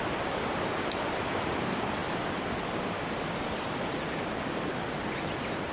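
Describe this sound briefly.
Steady outdoor noise of wind and sea surf.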